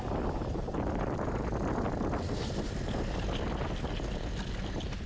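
Steady wind rush on an action camera's microphone as an electric mountain bike is ridden along, with tyre noise over grass and dirt.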